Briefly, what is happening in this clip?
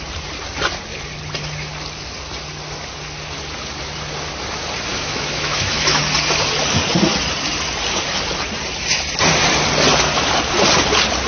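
Sea waves washing on the shore, with wind on the microphone and a steady low hum underneath.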